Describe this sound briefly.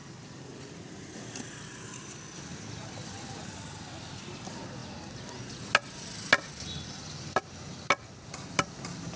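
Sharp knocks of interlocking concrete paver blocks being set down and pushed against one another on a sand bed. They come in scattered groups over a steady low rumble.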